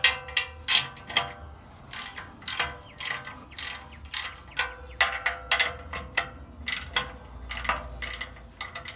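Hand ratchet wrench clicking in repeated strokes while loosening the old exhaust's muffler bolts, each click followed by a short metallic ring from the pipe.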